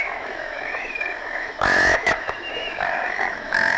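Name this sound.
frog chorus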